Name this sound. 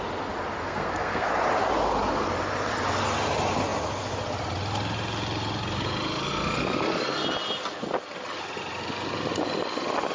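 motorcycle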